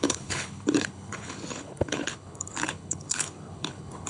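Dry, uncooked instant noodles being bitten and chewed close to the microphone: a run of irregular crisp crunches.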